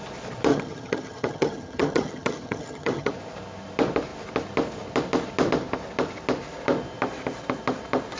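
Chalk writing on a blackboard: an irregular run of sharp chalk taps and short scratches, about two or three a second, with a couple of brief pauses.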